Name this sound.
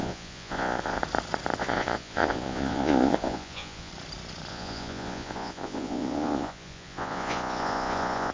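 cat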